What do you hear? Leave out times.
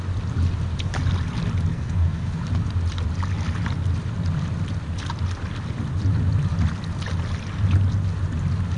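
Wind rumbling on the microphone of a bow-mounted camera on an Epic V10 Sport surfski under way.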